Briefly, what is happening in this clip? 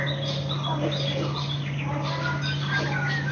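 Small birds chirping in short, scattered calls over a steady low hum.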